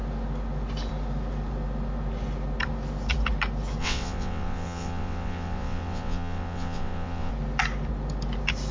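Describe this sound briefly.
Scattered clicks of a computer keyboard and mouse.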